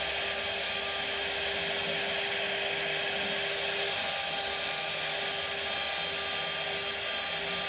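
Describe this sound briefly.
CNC wood router spindle carving a relief with a small tapered bit: a steady whine from the spindle over the continuous rasping hiss of the cutter working through the wood.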